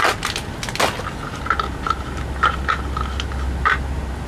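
Light clicks and taps of a small plastic toy cat carrier and figure being handled, with a short rustle at the start followed by about half a dozen separate clicks.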